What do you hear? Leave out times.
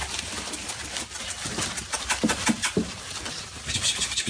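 Teacup pinscher puppies scrambling through shredded newspaper, the paper rustling and crackling.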